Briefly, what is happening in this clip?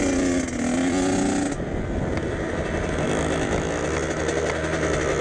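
Dirt bike engine heard up close while riding a motocross track, its pitch climbing and falling again and again as the rider works the throttle and gears.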